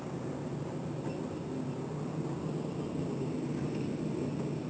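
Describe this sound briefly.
Steady drone of many engines in slow, dense traffic of motorcycles, scooters and cars creeping along together.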